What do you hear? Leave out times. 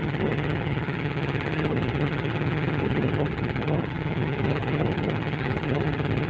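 Small boat's engine running steadily, with waves splashing and rushing against the hull as it pushes through rough, choppy sea.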